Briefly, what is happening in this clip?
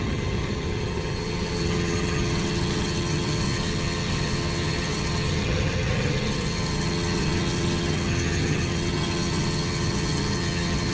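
125cc single-cylinder four-stroke pit bike engine swapped into a 1981 Honda ATC70 mini trike, running steadily at cruising speed with wind rushing over the microphone.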